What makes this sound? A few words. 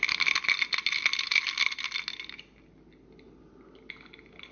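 glass of water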